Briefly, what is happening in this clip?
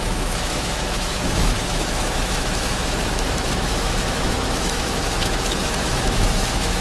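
Steady rush of rain hitting a car's windshield and body at highway speed, mixed with tyre and wind noise heard inside the cabin, with no wipers running.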